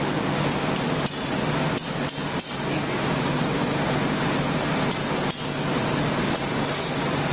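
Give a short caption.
Steady roar of a glassblowing hot shop's furnace and glory-hole burners.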